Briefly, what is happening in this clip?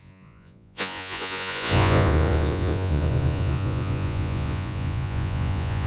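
Whipple 2.9-supercharged 6.2 LT V8 starting.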